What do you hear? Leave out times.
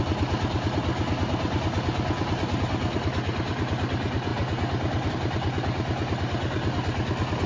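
Small engine powering a street sugarcane juice crusher, running steadily with a fast, even beat.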